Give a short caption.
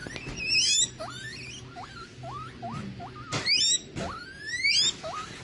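Guinea pig wheeking: a series of loud rising whistles, with short, quieter rising squeaks in between.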